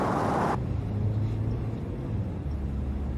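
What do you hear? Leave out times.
A car driving.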